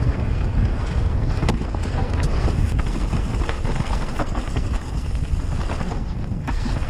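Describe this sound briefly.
Mountain bike ride recorded on an action camera: wind buffeting the microphone, with tyres on dirt and the bike rattling over bumps in many short knocks.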